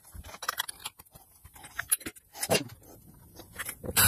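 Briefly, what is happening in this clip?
A cordless drill backing screws out of a trailer door handle in short spurts, mixed with clicks, knocks and scraping of the metal lock hardware as it is worked loose.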